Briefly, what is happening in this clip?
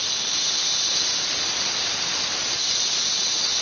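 Vertical bandsaw blade cutting thin 52100 carbon steel sheet for a knife blank. It makes a steady high hiss with a thin, high whine that wavers up and down as the steel is fed into the blade.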